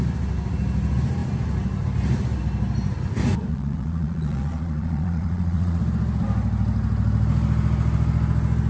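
Riding lawn mower's small engine running steadily while the rover drives, with two brief knocks about one and a half and three seconds in; it gets a little louder near the end.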